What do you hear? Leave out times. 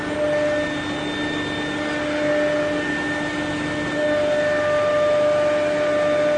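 XQ2165 CNC panel router running, its gantry travelling along the bed: a steady machine whine with several tones, some of them dropping in and out, over a steady rushing noise.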